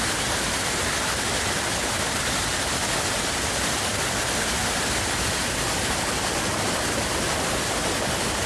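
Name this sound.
water cascade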